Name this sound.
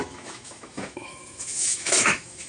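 metal cover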